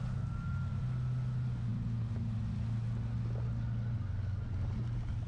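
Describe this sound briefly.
Jet ski engine running steadily under way, with wind on the microphone and water rushing past the hull.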